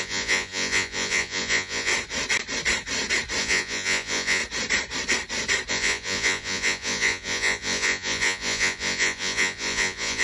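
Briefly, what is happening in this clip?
Kapalbhati breathing.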